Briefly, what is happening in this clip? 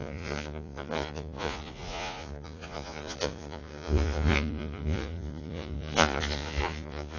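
A snack bag crinkling and crackling as it is handled and torn open.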